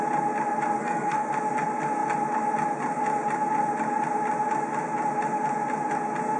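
Electric treadmill running: a steady motor whine over belt noise, with faint irregular taps from a Basenji's paws walking on the moving belt.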